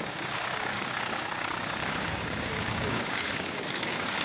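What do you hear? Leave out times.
Grumman FM-2 Wildcat's Wright R-1820 nine-cylinder radial engine running steadily as the fighter taxis, propeller turning.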